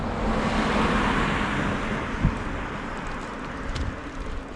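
A car driving past on a street, growing loud about a second in and then fading away.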